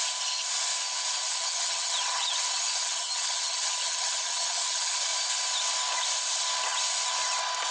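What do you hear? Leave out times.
Electric plunge router running and cutting into a wooden board, its high motor whine wavering as it is pushed through the cut.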